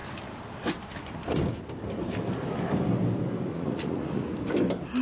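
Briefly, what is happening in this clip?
Ford Transit van's sliding side door being unlatched and opened.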